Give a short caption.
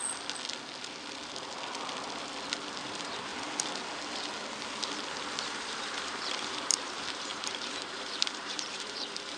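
Bicycle rolling along an asphalt path: steady tyre and wind noise with scattered sharp clicks and rattles from the bike.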